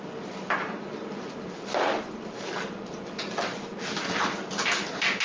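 Objects being handled during an unboxing: a single sharp knock about one and a half seconds in, then a quicker run of lighter clicks and rattles near the end.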